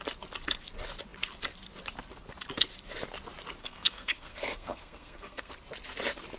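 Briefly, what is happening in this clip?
Eating crayfish: shells cracked and peeled by hand, and chewing, heard as many sharp, irregular clicks and crackles.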